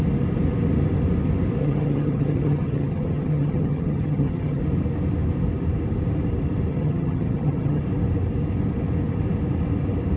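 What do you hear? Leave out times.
Cabin noise of an Airbus A320-214 during takeoff and initial climb, heard from a seat over the wing: the CFM56 jet engines at high thrust make a loud, steady rumble with a faint high whine above it.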